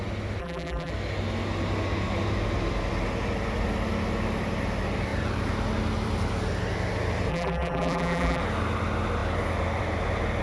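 Diesel engines of heavy dump trucks and snowblowers running steadily in a low drone.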